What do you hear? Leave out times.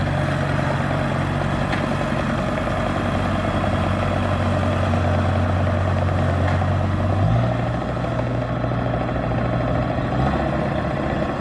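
Kubota DC70 combine harvester's diesel engine starts up and runs steadily at a loud level.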